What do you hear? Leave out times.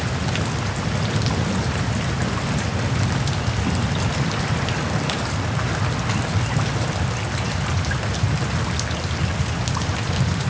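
Steady rain falling on forest foliage, with scattered drop ticks over a low rumble.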